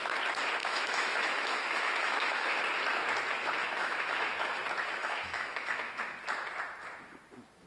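Audience applauding, sharp individual claps in a dense patter that fades away about seven and a half seconds in.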